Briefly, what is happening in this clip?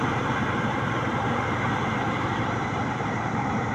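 New Holland Clayson 8070 combine harvester running steadily as it cuts and threshes wheat: a constant low drone.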